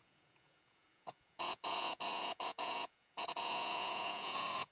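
KADA 1250G gas compressor's electromagnetic coil unit giving a loud, harsh buzz as hand-held wire leads are touched to its coil connections to power it. The buzz starts about one and a half seconds in, cuts out and comes back several times as the contact is made and broken, then stops near the end.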